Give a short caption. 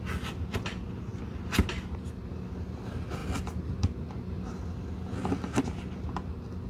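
A flat blade scraping and prying a worn black foam sole off a Birkenstock cork footbed, the glued sole tearing away with scratchy, crackling noise and a few sharp clicks.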